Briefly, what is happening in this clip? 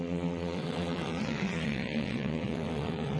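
Rally cars driving past one after another, their engines running loud.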